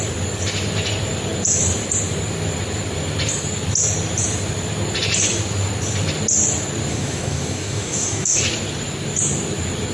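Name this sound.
songbird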